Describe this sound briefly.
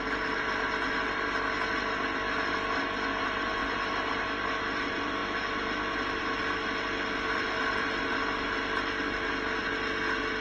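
Motorcycle cruising at a steady highway speed: constant engine drone mixed with wind and road noise, with no change in pitch or level.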